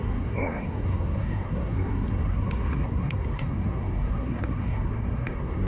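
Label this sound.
rumble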